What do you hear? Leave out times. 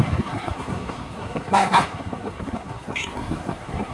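Road vehicle running, heard from on board as it moves: a steady low rumble of engine and road noise.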